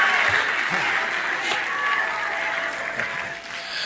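Church congregation applauding, faint and dying away.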